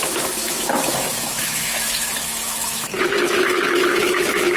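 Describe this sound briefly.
Shower spray hissing onto plastic rain gutters and water running down them, with plastic balls clicking and knocking as they roll along the wet gutters.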